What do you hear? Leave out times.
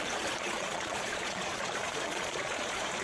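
River water flowing.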